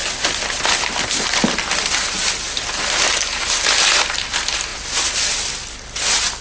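A plastic bag crinkling and rustling in irregular fits as it is handled and opened, loudest about halfway through.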